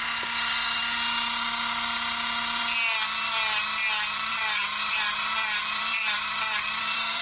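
Dremel rotary tool with a sanding drum running as a steady high whine while it sands and deburs a spot on a plastic RC buggy rear suspension arm; the pitch dips briefly again and again as the drum is pressed into the plastic.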